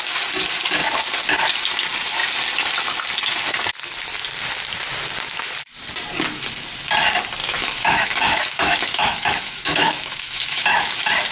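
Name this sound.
frying eggs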